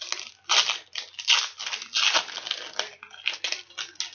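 Baseball trading cards being handled: cards slid and flipped against one another in an irregular run of quick rustling scrapes.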